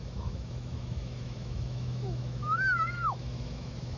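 A toddler's short high-pitched squeal about three seconds in: it rises slightly, then slides down and stops. A steady low hum runs underneath.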